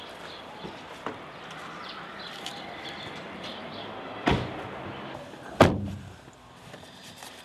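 Two car doors of a Ford slamming shut about a second and a half apart, the second one louder, after a few light clicks of the doors being opened.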